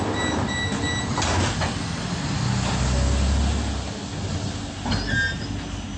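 An articulated lorry driving past close by, heard from inside a standing tram: a low engine rumble that is loudest about halfway through, with a short hiss about one and a half seconds in.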